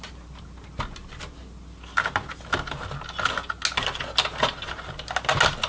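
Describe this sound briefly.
Hands working inside a Dell OptiPlex 780 small-form-factor desktop case during reassembly: irregular clicks, taps and light rattles of cables and parts being plugged in and fitted.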